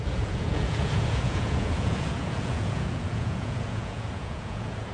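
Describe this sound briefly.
Surf breaking and washing up the beach in a heavy swell, with wind buffeting the microphone.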